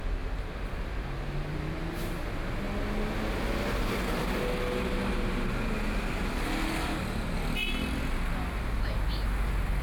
walking on the Road, Traffic Sound, Motorcycle Sound, Pedestrians on the road, Various shops voices, Binaural recordings, Zoom H4n+ Soundman OKM II